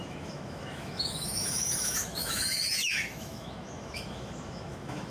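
A high-pitched, scratchy animal screech lasting about two seconds, ending in a sharp falling squeal about three seconds in.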